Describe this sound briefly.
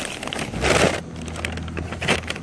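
Crinkling and crackling of fast-food packaging being handled.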